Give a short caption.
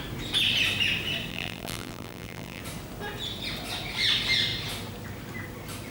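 Rose-ringed parakeets calling.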